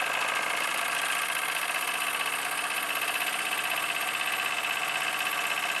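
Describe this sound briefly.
Toy live-steam engine's horizontal single-cylinder engine running, a fast, even chuffing beat.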